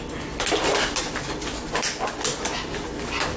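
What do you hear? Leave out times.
Cutlery and dishes clinking and clattering irregularly while food is handled and eaten, close to the microphone.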